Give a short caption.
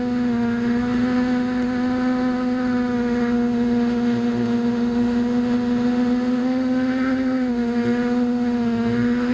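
Electric motors and propellers of a small foam tricopter in flight, heard from the camera on board.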